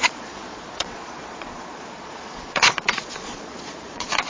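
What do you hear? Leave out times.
Willcox & Gibbs chain-stitch sewing machine running.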